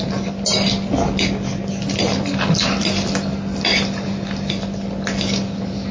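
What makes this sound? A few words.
fork and plate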